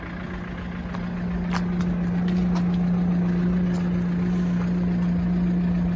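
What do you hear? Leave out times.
Kia Bongo III (K2700) 2.7-litre diesel truck engine running steadily at idle.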